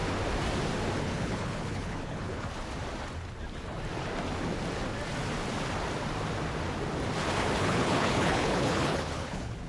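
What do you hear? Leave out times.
Sea waves washing onto a beach.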